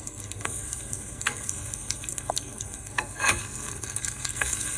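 Corn cakes sizzling steadily in hot olive oil in a frying pan, with a slotted spatula scraping and knocking against the pan several times as it slides under the cakes to lift them out, the loudest knock about three and a half seconds in.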